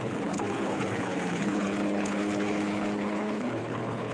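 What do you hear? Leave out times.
Rally car engine being driven hard down a gravel mountain pass.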